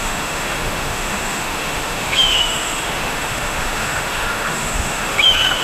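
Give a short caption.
Bush ambience.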